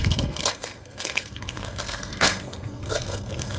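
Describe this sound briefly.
Crinkling of a plastic parts bag and rustling cloth being handled.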